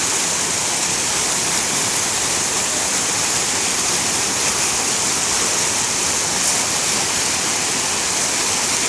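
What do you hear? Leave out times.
Mountain river rushing over boulders in shallow rapids: a steady, even sound of fast water.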